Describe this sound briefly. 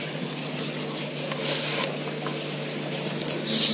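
Ultrasonic mist maker running in a cup of water, a steady sizzling, bubbling hiss over a low hum.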